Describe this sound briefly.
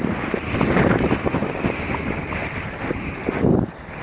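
Wind rushing over the microphone of a camera riding on a moving road bike, gusting unevenly.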